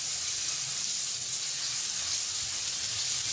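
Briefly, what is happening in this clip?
Chopped onion, tomato and spices sizzling in hot cooking oil in a kadai, a steady frying hiss, stirred with a spatula.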